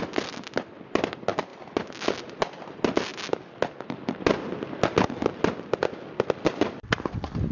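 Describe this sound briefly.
Dominator Air Aid multi-shot aerial firework firing.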